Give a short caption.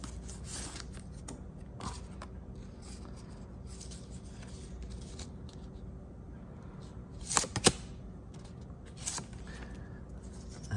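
Plastic film cards and their card sleeves being handled: soft rustling and light clicks as the cards are slid out and shuffled.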